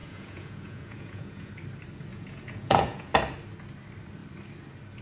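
Butter sizzling as it melts in a hot non-stick frying pan, a steady fine crackle. Two sharp knocks about three seconds in stand out above it.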